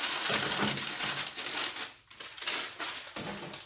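Digestive biscuits tipped from their crinkly plastic packet into a clear plastic bag: a dense rustle and crinkle of plastic with the biscuits sliding in, breaking off briefly about two seconds in, then going on more quietly.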